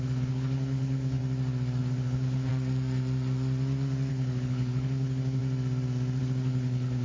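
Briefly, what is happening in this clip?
The motors and propellers of a camera-carrying remote-control aircraft.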